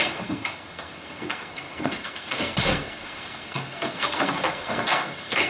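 Clatter and knocks of a folded Brompton bicycle being picked up and carried by hand, a dozen or so short knocks with a loud thump about two and a half seconds in.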